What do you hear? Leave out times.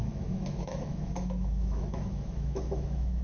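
Steady low machine hum with a few light clicks.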